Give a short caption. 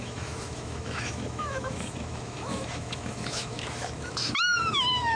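American Bulldog puppies play-fighting, with scuffling and small squeaks.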